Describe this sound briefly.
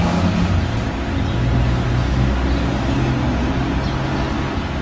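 A motor vehicle engine running with a steady low hum over street noise.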